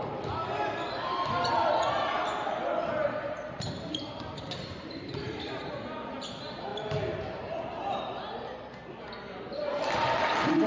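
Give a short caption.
Gymnasium sound of a basketball game in play: indistinct voices from players and crowd echoing in the hall, with a basketball bouncing on the hardwood floor and scattered sharp knocks.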